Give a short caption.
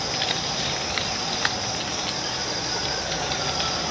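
Steady high-pitched insect chorus, with a few short chirps and ticks now and then.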